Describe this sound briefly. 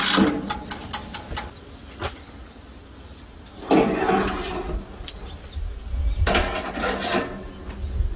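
Small electric toaster oven being handled.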